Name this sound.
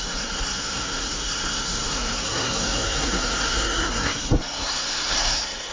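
power drill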